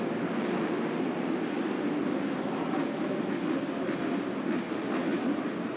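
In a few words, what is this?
motorcycle engines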